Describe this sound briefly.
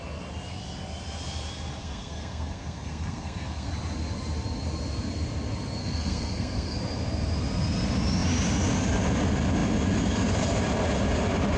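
Airbus A320-232's twin IAE V2500 turbofans spooling up for takeoff: a whine that climbs steadily in pitch.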